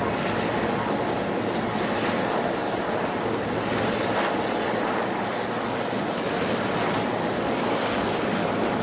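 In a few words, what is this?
jet aircraft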